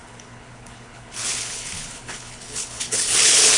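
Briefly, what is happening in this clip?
Clear plastic bag crinkling and rustling as the wrapped football helmet is handled.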